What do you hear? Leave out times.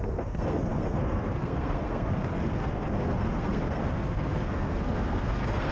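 Wind rushing over an action camera's microphone on a Honda Africa Twin parallel-twin adventure motorcycle riding along a gravel track, with the engine running under the rush.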